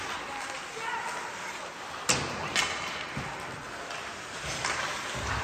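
Ice hockey play in an indoor rink: two sharp cracks about half a second apart, a little before the middle, then lighter knocks and a low thump near the end, over the voices of spectators.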